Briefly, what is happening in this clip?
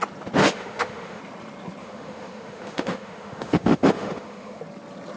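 Water running steadily in an aquaponics fish tank, with a faint steady tone under it. Scattered sharp clicks and knocks come in clusters.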